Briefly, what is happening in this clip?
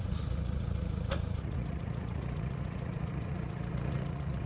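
Toyota forklift engine running under load while carrying a truck cab.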